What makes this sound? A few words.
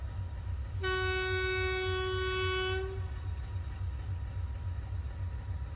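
train horn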